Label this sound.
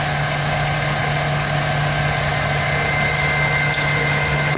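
crane engine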